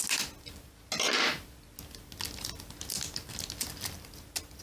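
Knife slitting the plastic shrink-wrap on a card-deck box, then the wrap crinkling and tearing as fingers pick it off. There are clicks near the start and a short rushing sound about a second in, followed by scattered small crackles.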